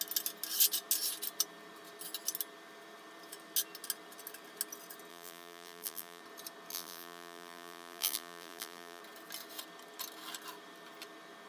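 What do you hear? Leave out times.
Irregular light metallic clicks, clinks and rattles as the steel parts of a handmade mini-oven rocket stove are handled: a tube slid into place, a hinged door worked.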